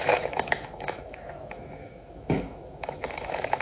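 Plastic snack wrapper crinkling as it is handled and pulled open: dense crackling in the first second, then scattered faint rustles with one louder crackle about two and a half seconds in.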